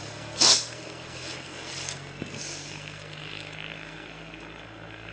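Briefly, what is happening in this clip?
A vehicle engine running steadily with a low hum.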